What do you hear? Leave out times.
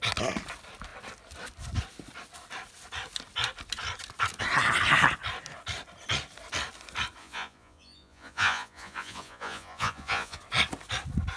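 A dog panting hard in quick, irregular breaths while tugging on a plastic ring toy.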